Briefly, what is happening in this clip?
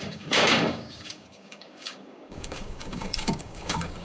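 Split firewood logs being stacked by hand, wood knocking on wood.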